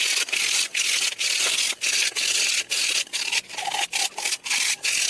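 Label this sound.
sandpaper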